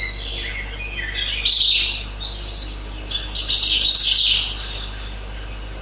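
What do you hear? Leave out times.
Birds calling and chirping.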